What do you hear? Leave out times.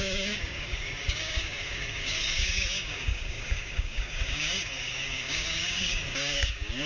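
1989 Yamaha YZ125 two-stroke dirt bike engine running hard across a grass track.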